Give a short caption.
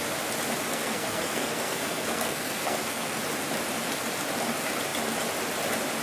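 Steady rainfall, an even hiss of drops.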